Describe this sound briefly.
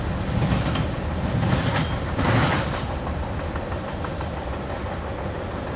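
Freight train cars rolling away on the rails.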